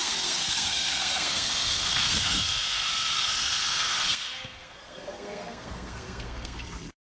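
Compressed-air blow gun hissing loudly as it blasts dirt and cleaning fluid off a motorcycle drive chain, cutting off suddenly about four seconds in. A lower rumble follows near the end.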